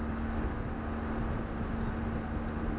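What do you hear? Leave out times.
BMW R1200GS Adventure's flat-twin engine running with a steady hum and low rumble.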